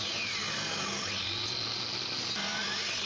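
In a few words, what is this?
angle grinder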